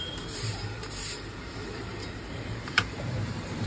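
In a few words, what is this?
spatula scraping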